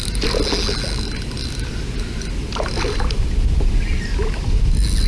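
Low wind rumble on the microphone, getting louder in the second half, with a few light knocks about one second and three seconds in.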